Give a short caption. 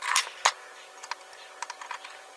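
Chisel striking the edge of a forge-welded steel canister billet to split the canister open: two single sharp knocks.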